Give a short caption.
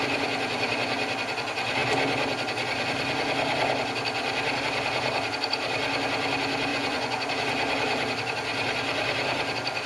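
Optimum D180x300 Vario mini lathe running with a cutter in its chuck, milling a metal workpiece held in a vertical milling slide: a steady motor whine mixed with the rough noise of the cut.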